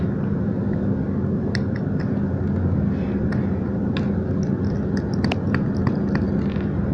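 Scattered small clicks and light scrapes of a screwdriver working the screws that hold a tablet's circuit board, over a steady low hum.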